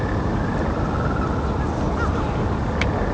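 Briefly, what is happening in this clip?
Little penguins calling.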